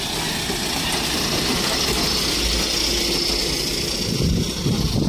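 Hyundai light cargo truck's diesel engine running as the truck rolls slowly past, getting louder as it comes close, with a few low thumps near the end.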